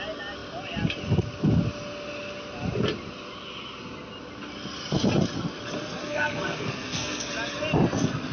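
Komatsu PC130 hydraulic excavator's diesel engine running steadily as it digs and loads sand into a tipper truck, with several short loud bursts about one and a half, three, five and a half and eight seconds in.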